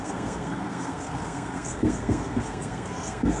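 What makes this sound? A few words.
writing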